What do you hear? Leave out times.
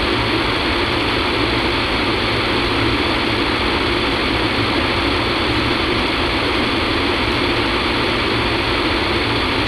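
Steady, unchanging hiss and low hum of line noise on a poor-quality phone conference-call recording.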